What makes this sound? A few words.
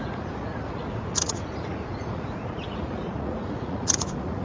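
camera shutter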